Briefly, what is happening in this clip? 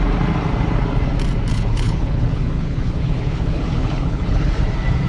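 Steady low engine rumble of firefighting aircraft working over a forest fire.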